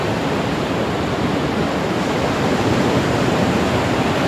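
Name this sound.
ocean waves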